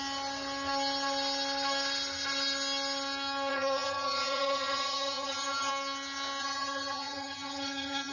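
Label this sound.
spindle router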